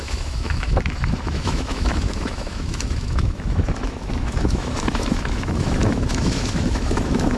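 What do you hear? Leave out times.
Mountain bike riding along a dirt trail: tyres rolling over dirt and roots, the bike rattling and clattering over bumps, with wind buffeting the microphone.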